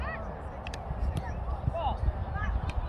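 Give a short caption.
Distant shouts and calls of young footballers across an outdoor pitch, short high-pitched cries scattered through, over a low rumble of wind on the microphone.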